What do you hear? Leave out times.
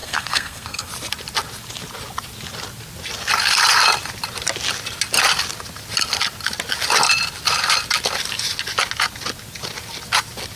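A metal muffin tin scraping and rattling on dirt as a dog noses and paws at the tennis balls in its cups, in irregular bursts with scattered clicks.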